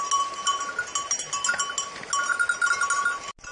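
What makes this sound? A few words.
goat bell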